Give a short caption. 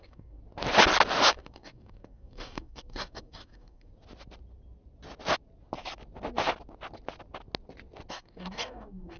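Irregular scratching and clicking from the phone being handled and rubbed as it is moved.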